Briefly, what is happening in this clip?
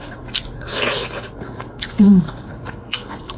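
Close-up eating sounds of a person chewing and biting hakka noodles and chili chicken, with light clicks and scrapes of a plastic fork and spoon against a plastic tray. A few louder bursts stand out now and then.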